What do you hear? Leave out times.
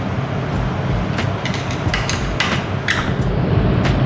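Metal hand tools clinking and knocking as they are picked up and handled.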